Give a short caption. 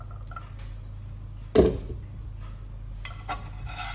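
Black kitchen spatula scraping and lifting roasted vegetable pieces off a baking tray into a stainless steel soup-maker jug.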